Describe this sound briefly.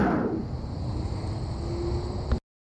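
Kobalt 80-volt cordless electric lawn mower's motor and blade winding down after the bail handle is released.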